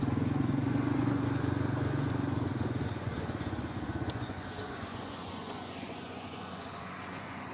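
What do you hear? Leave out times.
Farm tractor engine running steadily as it pulls a round baler carrying a bale.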